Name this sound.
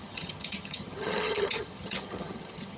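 plastic bricks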